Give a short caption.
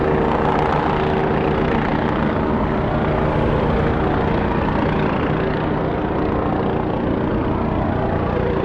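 Helicopter engine and rotor noise running steadily with a fast chopping beat.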